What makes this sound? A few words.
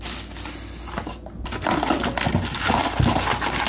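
booster pack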